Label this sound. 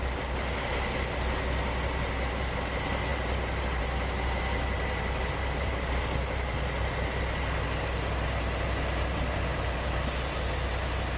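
crane engine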